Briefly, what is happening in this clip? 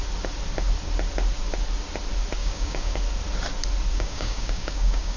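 Stylus tip tapping and clicking on a tablet's glass screen during handwriting.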